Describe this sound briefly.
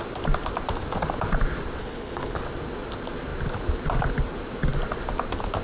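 Typing on a computer keyboard: irregular runs of quick keystrokes with short pauses between them.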